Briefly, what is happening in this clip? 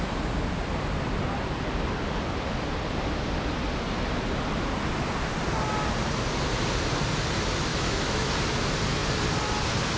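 Steady rushing of a large mountain waterfall, a dense even wash of falling water.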